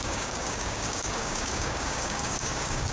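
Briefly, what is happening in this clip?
Steady rain with water spilling and splashing from overflowing gutters, with scattered drips.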